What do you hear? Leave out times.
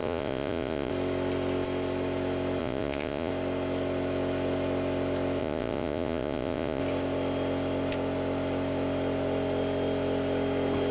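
Power tool spinning out two 13 mm bolts on a car's upper engine mount bracket.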